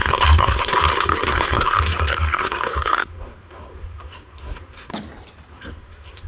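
Running water, cutting off abruptly about three seconds in, followed by faint scattered clicks and knocks.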